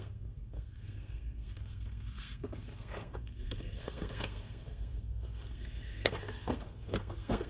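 Boxed merchandise being shifted by hand on a metal store shelf: scrapes and a few sharp knocks of cardboard boxes against the shelf, the loudest about five and a half seconds in, over a steady low hum.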